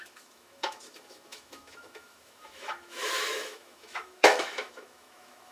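Zucchini being handled in a metal mesh colander: a few light knocks, a brief rustling rub about two and a half seconds in, then a sharper knock, the loudest, about four seconds in.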